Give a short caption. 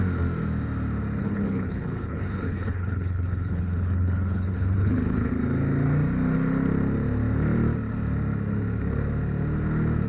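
KTM 1290 Super Duke R's V-twin engine heard from a camera mounted on the bike, its revs rising and falling as it accelerates and backs off through the bends.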